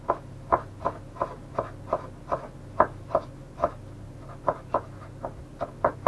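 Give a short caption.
Large kitchen knife slicing an onion into thin slivers on a wooden cutting board.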